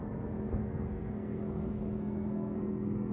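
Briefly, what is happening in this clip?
Speedboat engine running at speed, a steady hum that holds one pitch.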